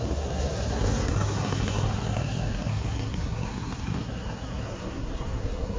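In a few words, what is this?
diesel locomotive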